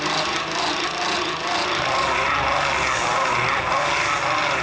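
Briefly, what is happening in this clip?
Knife blade grinding against the spinning abrasive wheel of a vintage American Grinder Manufacturing bench grinder.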